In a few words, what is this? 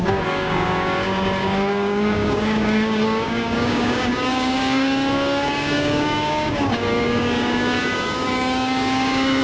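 race car engine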